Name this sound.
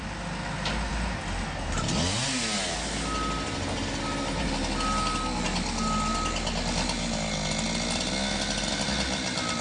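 wheel loader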